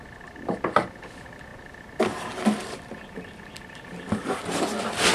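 A few clicks of handling about half a second in, then pink plastic bubble-wrap packaging crinkling and rustling from about two seconds in as a replacement faceting-machine speed control is unwrapped. The rustling is loudest near the end. A faint steady high tone runs under the first part.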